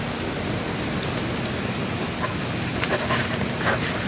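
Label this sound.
dog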